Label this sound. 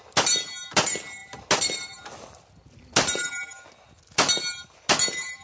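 pistol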